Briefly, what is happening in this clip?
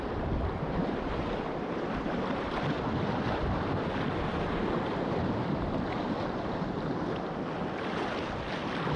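Fast river water rushing and splashing around a canoe as it runs riffles above a rapid, with wind buffeting the microphone.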